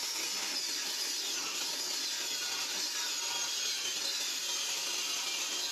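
Table saw running steadily as a 1-inch solid pine board is fed through it for a 45-degree cut.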